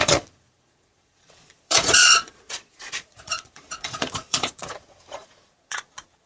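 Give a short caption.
Handling noise as a compact fluorescent bulb's plastic base and circuit board are opened and moved about.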